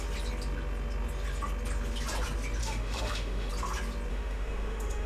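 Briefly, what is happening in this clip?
Ceramic bowls and dishes clinking and knocking against each other and the stainless steel sink as they are washed by hand with a sponge, with soapy water sloshing. A steady low hum runs underneath.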